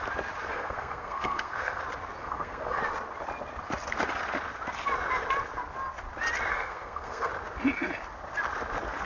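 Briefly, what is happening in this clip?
Boxing-glove punches in a sparring round: an irregular run of short, dull slaps as padded gloves land on gloves and body, with faint voices in the background.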